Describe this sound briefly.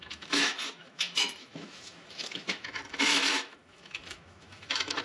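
Metal hand tools clinking and clattering in short, irregular bursts, about six loud ones with small ticks between them, as a socket and wrench are handled.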